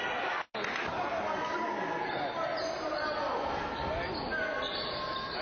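Basketball game sound in a gym: a ball bouncing on the court amid voices of players and crowd, echoing in the hall. The sound drops out for an instant just under a second in.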